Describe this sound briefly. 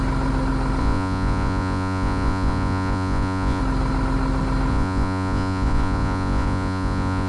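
Tow truck engine idling steadily with a constant droning hum.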